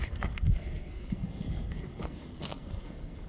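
Footsteps on a gravel path and dry grass, about two a second, with the loudest steps at the start and about half a second in.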